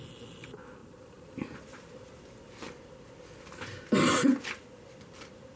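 A woman coughs once, short and sharp, about three and a half seconds in, over quiet room tone with a faint steady hum.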